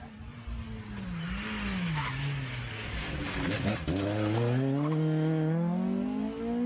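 Rally car engine coming up the road with the revs dipping and rising, passing close by about three and a half seconds in, then revving steadily higher as it accelerates away.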